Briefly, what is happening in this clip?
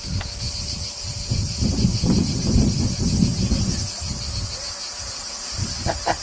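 Chorus of cicadas.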